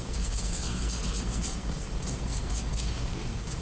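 Paintbrush dry-brushing over the sculpted tile roof of a miniature tower: faint, quick scratchy strokes of the bristles, about four or five a second, unevenly spaced.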